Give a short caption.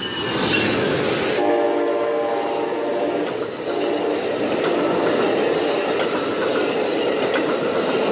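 Amtrak Pacific Surfliner train, a Siemens SC-44 Charger and an F40 cab control unit, approaching and sounding its horn in the long, long, short, long grade-crossing pattern. Steady grade-crossing bells ring under the horn.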